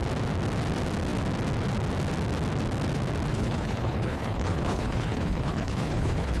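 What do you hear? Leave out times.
Cessna 208 Caravan's PT6A turboprop engine running steadily at taxi power, with heavy wind buffeting the microphone.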